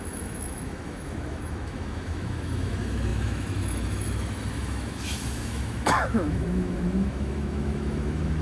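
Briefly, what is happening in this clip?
City street traffic: cars passing and pulling away through an intersection, over a steady low rumble.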